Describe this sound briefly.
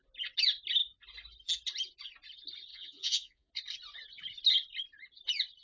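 Budgerigars warbling and chattering: a continuous stream of short, high chirps and squawks.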